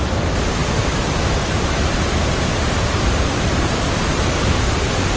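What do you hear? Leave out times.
Mae Klang Waterfall in heavy flow: a loud, steady rush of water pouring over rock ledges.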